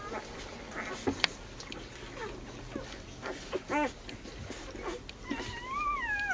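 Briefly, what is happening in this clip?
Kangal dog whimpering: a few short high whines.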